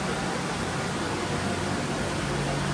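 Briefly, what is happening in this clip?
Steady rushing noise with a low hum underneath, unbroken throughout.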